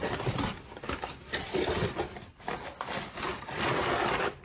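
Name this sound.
packing paper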